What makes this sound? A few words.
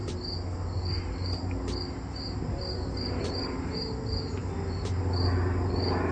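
insect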